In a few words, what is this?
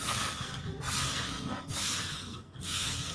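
swishing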